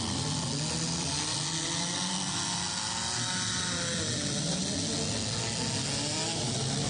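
Demolition derby car engines revving hard, several at once. Their pitches climb and fall over each other as the cars push and shove in the mud.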